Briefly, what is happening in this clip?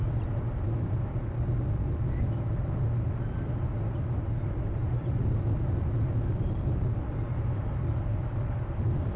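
Steady wind rumble and hiss buffeting an outdoor camera's microphone, heaviest in the low end and without let-up.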